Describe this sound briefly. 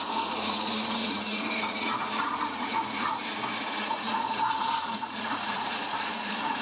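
Chain-drive electric concrete mixer running: the electric motor hums steadily while the belt and chain drive turn the drum, under a continuous mechanical rattle.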